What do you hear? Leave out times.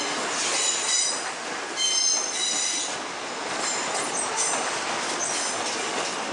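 Korail Class 351000 electric multiple unit passing slowly, a steady rumble of wheels on rail broken again and again by shrill wheel squeals.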